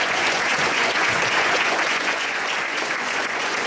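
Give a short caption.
Audience applauding.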